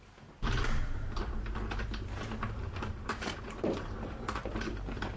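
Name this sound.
knocks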